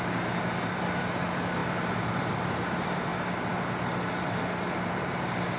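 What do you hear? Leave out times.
Subway train standing in the station, giving a steady electrical hum and rumble.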